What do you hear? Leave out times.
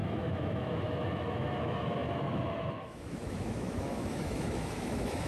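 A passenger electric train rolling slowly along a station platform, with a faint steady whine over its rumble.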